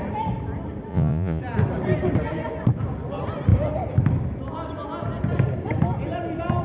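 A basketball bouncing on a court floor during play, in irregular thuds, with voices over it.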